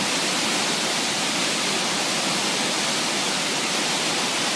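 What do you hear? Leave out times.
The Úpa river in flood: fast, muddy water rushing and churning in standing waves, a steady, loud roar of water.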